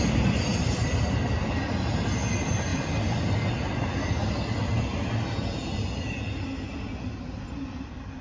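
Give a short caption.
Empty intermodal flatcars of a passing freight train, their wheels rumbling on the rails.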